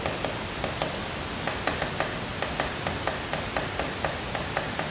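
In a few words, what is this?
push button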